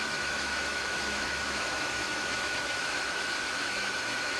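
Millport Model 2S vertical milling machine running, its two-speed three-phase motor turning the spindle with a steady hum and a constant high whine.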